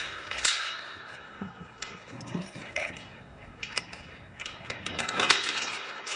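Steel chain clinking and rattling against a metal tube gate as it is wrapped around a wooden post and clipped shut with a snap hook: a run of irregular sharp metallic clicks and jingles, busiest near the end.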